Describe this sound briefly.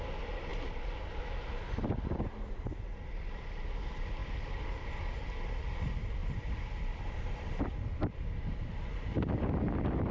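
Wind buffeting a GoPro's microphone, along with tyre and road rumble, on a fast downhill bicycle descent.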